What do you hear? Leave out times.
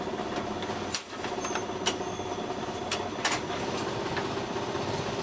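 Automatic mini-bread baking machine with its batter depositor running: a steady mechanical hum with sharp metallic clicks and clacks now and then.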